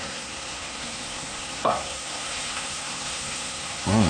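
Chopped onion, garlic, red pepper and grated carrot sizzling steadily in hot olive oil in a sauté pan over maximum heat, with one short sharp sound about two seconds in.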